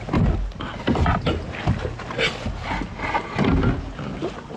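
Several separate knocks and thumps in a fishing kayak as a just-caught largemouth bass is handled to be measured.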